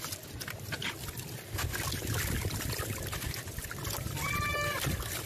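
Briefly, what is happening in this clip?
Wet sand-and-cement chunks crumbling in bare hands, with gritty crackling and crumbs trickling and splashing into a tub of water.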